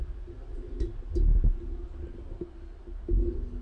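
Handling noise from a microphone on a desk boom arm being moved into position: low thumps and knocks, the loudest about one and a half seconds in and another near the end, with a few light clicks.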